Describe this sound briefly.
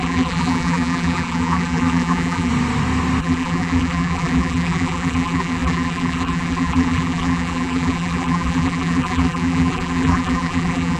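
JCB 205 tracked excavator's diesel engine running steadily at one even pitch, under load as the machine creeps itself onto a low-bed trailer.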